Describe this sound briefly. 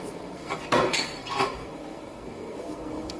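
Scattered metallic clinks and knocks of a hand tool on a brake-drum-type clutch assembly as it is taken apart.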